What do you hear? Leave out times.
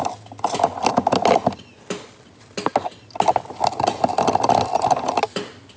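Hand tool clicking, knocking and scraping on a 10 mm bolt in the bottom of a plastic centre console bin as the bolt is undone, in irregular bursts with short pauses.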